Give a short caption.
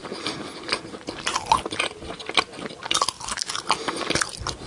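Close-miked eating of a lemon macaron: bites and chewing with soft crunches of the shell and many irregular sharp mouth clicks.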